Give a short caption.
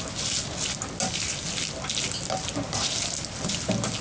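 Canned tuna, chopped shiso and grated daikon with egg yolk being stirred in a glass bowl: soft wet mixing noise with many short clicks and clinks of the utensils against the glass.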